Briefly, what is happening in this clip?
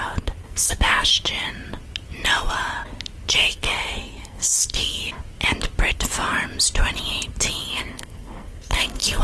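A woman whispering softly in short phrases, with small clicks between them.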